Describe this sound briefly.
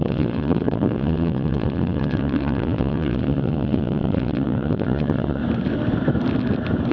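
Jet ski engine running under way as the craft speeds up and cruises, with a steady engine tone under a constant rush of water spray and wind buffeting the mounted camera's microphone.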